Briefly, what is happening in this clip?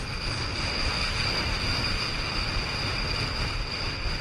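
Strong wind, over 25 knots, buffeting an action camera's microphone while a kiteboard skims over choppy sea, with water rushing and splashing.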